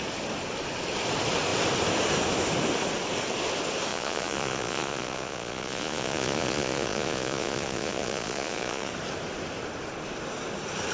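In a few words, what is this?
lake waves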